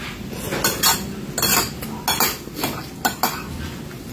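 Metal spoon and fork clinking against a plate while eating: irregular sharp clinks, often two in quick succession, about every second.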